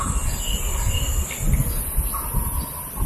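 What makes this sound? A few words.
bird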